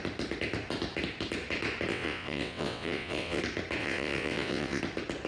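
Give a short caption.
Seated jogging in place.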